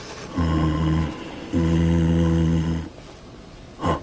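Two low, wordless male grunts, a shorter one about half a second in and a longer one about two seconds in: two zombies' grunted attempt at conversation.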